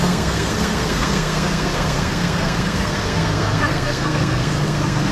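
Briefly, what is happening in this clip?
Busy city-street ambience heard on foot: traffic on the street and the indistinct voices of passers-by, over a steady low rumble.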